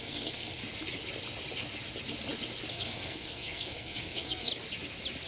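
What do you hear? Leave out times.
Sebright bantam chicks peeping: short, high, falling peeps in quick pairs and runs throughout.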